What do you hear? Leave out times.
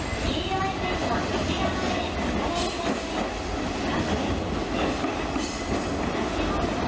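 Hanshin Railway electric train running through the station junction. Its wheels click over rail joints and points, with some wheel squeal.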